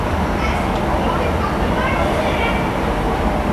R. Ipanema - Mooca, São Paulo - SP, 03164-200, Brasil - CAPTAÇÃO APS UAM 2019 - INTERNA/EXTERNA
Captação de áudio interna para cena. Trabalho APS - Disciplina Captação e edição de áudio 2019/1
São Paulo - SP, Brazil, 1 May 2019, 15:00